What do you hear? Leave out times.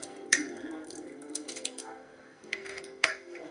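A metal spoon scraping and clinking against the inside of a glass jar as sauerkraut is scooped out into a stainless steel stock pot, with a few sharp clicks.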